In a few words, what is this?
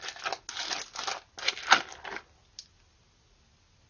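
slime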